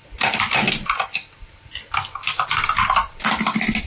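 Typing on a computer keyboard: quick runs of keystrokes broken by short pauses, three or four bursts in all.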